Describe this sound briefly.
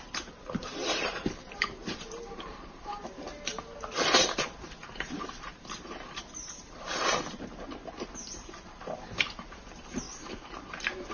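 Close-up eating sounds of a person chewing rice and chicken curry eaten by hand: many small wet mouth clicks, with a few louder noisy bursts.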